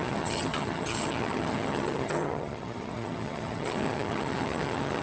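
Light metallic clinks of hand tools and fender hardware as a moped's front fender is fitted over the wheel, a few sharp ticks in the first second and one short louder scrape a little after two seconds, over a steady shop-fan hum.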